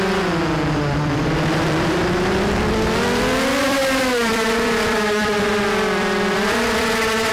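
Brushless motors and propellers of a Vortex 250 Pro FPV racing quadcopter (Lumenier 2206 2350Kv motors), heard through its own onboard camera: a loud whine whose pitch dips about half a second in, climbs to a peak around three and a half seconds in, then settles, following the throttle.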